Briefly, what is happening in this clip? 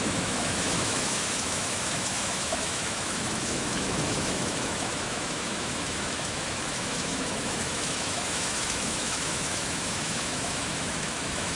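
Heavy downpour in a severe thunderstorm: a steady, loud hiss of wind-driven rain pouring onto pavement and roofs.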